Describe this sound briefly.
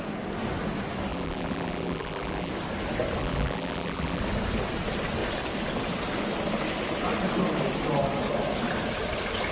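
Feet wading through shallow river water in an enclosed concrete culvert: a steady, uneven sloshing of water.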